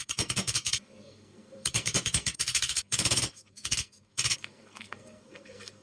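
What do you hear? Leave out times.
Hammer rapidly tapping a rusty steel hand-saw blade against a steel block to flatten out its warp.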